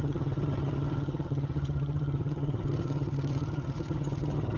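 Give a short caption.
Motorcycle engine running steadily while riding.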